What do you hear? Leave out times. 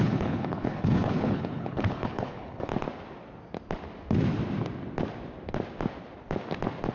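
Fireworks display: a continuous barrage of sharp cracks and bangs from bursting shells.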